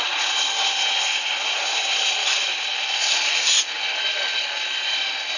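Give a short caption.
Steady hiss of a fire hose spraying water onto a burning car, the jet and the steam off the hot car hissing together.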